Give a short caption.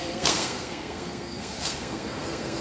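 Food court background: a steady low hum with a general murmur, and a few short sharp clicks.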